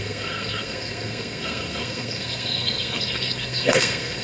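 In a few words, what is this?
golf swing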